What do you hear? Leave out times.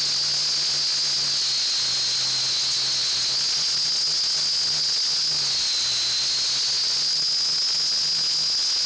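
Small drone's motors and propellers whining loudly close to the onboard camera's microphone, the pitch stepping up and down as the throttle changes.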